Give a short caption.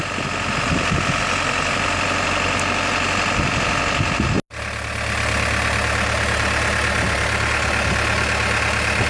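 A Case 590 Super M backhoe's 4T390 four-cylinder turbo diesel runs.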